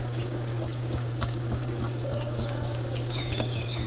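Wooden spoon stirring thick semolina upma in a pan, with soft scraping and many small irregular ticks, over a steady low hum.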